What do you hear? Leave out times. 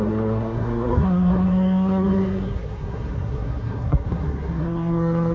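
Audi S4's engine heard from inside the cabin on a track lap. It accelerates hard several times, its pitch rising through the revs, and falls off in between as the car slows for corners.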